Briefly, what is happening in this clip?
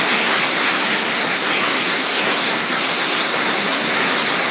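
Shallow stream running over flat rock slabs: a steady, loud rush of water.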